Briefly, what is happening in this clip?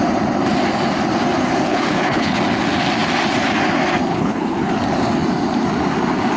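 Butane jet torch flame roaring steadily as it burns a motherboard.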